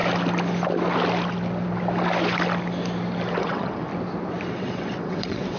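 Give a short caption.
Lakeside ambience.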